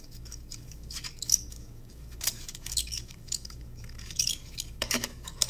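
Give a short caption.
Light clicks and rustles of 16 mm film being wound by hand onto a take-up spool.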